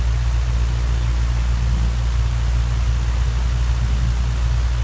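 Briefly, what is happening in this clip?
Steady low hum under an even background hiss, with no speech.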